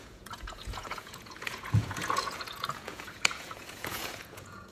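Liquid crystal-growing solution poured from a plastic bowl into a clear plastic tank, trickling and splashing unevenly, with scattered light clicks and a low knock about two seconds in.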